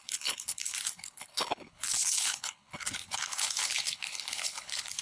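Thin clear plastic wrapper crinkling as it is peeled and pulled off a phone battery: a short crinkle under a second in, the loudest crackle about two seconds in, then continuous crinkling from about three seconds.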